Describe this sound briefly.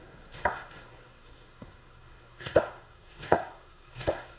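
Knife chopping bell peppers on a wooden cutting board.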